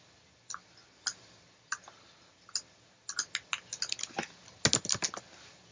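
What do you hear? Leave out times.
Computer keyboard and clicks.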